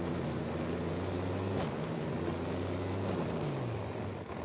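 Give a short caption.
Stihl FS90 string trimmer's small 4-MIX engine running at high throttle while its nylon line whips through grass.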